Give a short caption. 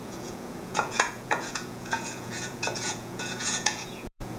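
Stainless steel saucepan clinking and tapping against a ceramic mixing bowl while a wooden spoon scrapes melted butter and brown sugar out of it. The sound is a scattered series of short knocks, a few with a brief metallic ring.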